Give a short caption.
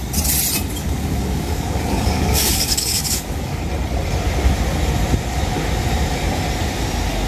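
LMS Black Five steam locomotive No. 45212 passing close, with a heavy rumble and loud bursts of hissing steam.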